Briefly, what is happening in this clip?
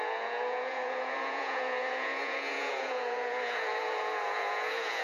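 A small hatchback race car's engine running hard at high revs as it climbs, its pitch wavering with the throttle.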